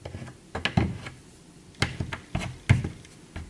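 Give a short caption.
Cardboard jigsaw puzzle pieces being picked up, slid and set down on a tabletop by hand: irregular light clicks and taps in clusters.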